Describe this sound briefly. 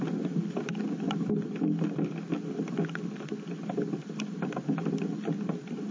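Rain and hail striking a GoPro camera and the deck around it: a dense, irregular patter of taps over a steady hiss of falling water.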